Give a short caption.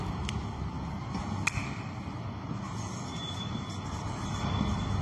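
A marker writing on a whiteboard.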